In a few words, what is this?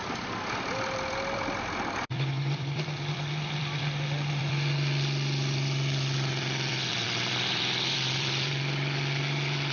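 tractor engine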